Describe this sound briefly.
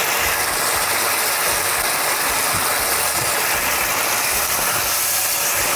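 Sauce of ginger strips and soybeans sizzling at a hard boil in a wok, stirred with a wooden spatula. The sizzle is a steady hiss.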